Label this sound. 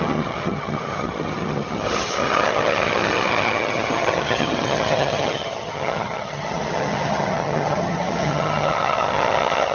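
train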